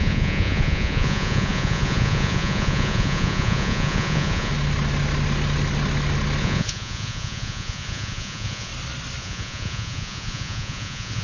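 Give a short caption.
Fire engine running steadily with a low hum.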